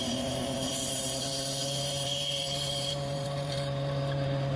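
Ford F-450's diesel V8 running a belt-driven hydraulic pump under load on a flow-and-pressure tester, with a steady noise from the pump's multi-groove drive belt slipping over its pulley at about 1400 psi. The mechanic puts the slip down to too little belt tension. The high hiss drops away about three seconds in.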